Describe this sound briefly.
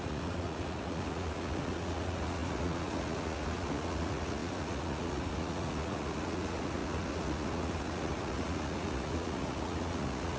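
River rapids rushing and churning white against the rocks, a steady, unbroken water noise.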